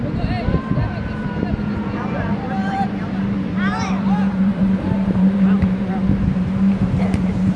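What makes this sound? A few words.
voices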